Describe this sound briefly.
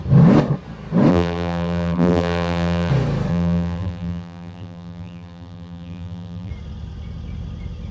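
Mercedes-Benz E63 AMG S's 5.5-litre biturbo V8 revved at a standstill and heard from behind its quad exhaust tips.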